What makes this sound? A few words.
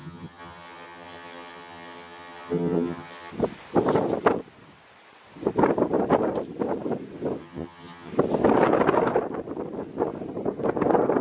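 wind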